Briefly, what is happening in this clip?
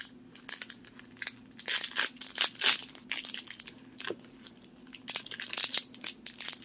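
Crinkly plastic toy wrapper being crumpled and torn open by hand, in dense rustling bursts.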